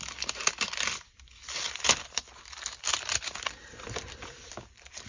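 Paper being handled: irregular rustling and crinkling in short scratchy bursts, with a brief pause about a second in.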